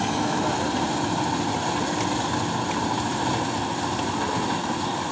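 Rice combine harvester running steadily as it cuts and threshes the crop: a continuous, even mechanical drone of engine and machinery.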